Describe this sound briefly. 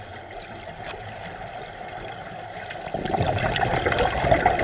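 A scuba diver breathing through a regulator underwater: a short hiss on each inhale.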